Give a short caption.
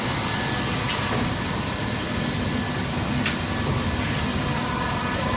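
Plastic film shredder and pelletizing granulator line running.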